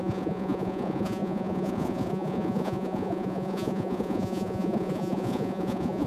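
Steady roar of engine and airflow noise in the cabin of a Boeing 787 Dreamliner in flight, with a few light clicks scattered through it.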